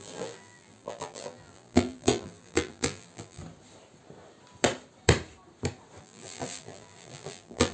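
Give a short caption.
Handling noise: a string of irregular sharp knocks and taps with short bits of rustling, as a small plastic slime tub and a cardboard tissue box are picked up, set down and slid across a sheet of paper.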